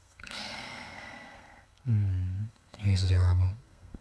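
A man's voice without words: a long breathy exhale that fades away, then two low hummed "mm" sounds, the second louder.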